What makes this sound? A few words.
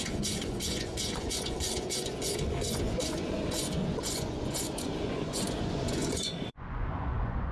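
ratchet wrench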